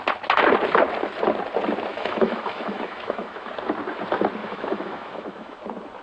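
Hoofbeats of galloping horses, a dense run of irregular knocks that is loudest in the first second or so and then fades away before cutting off near the end.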